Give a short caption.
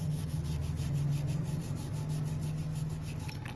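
Sanding.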